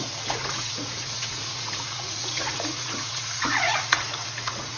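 Kitchen faucet running steadily into a plastic colander of cut pumpkin pieces in a stainless steel sink. Hands rinse the pieces under the stream, with a few light knocks among them. This is the rinse that washes the cal (pickling lime) off the soaked pumpkin.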